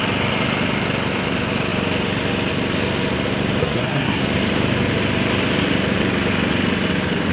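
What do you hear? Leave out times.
Cylinder (reel) lawn mower's engine running steadily at a constant speed while it cuts the lawn low, the reel whirring through the grass.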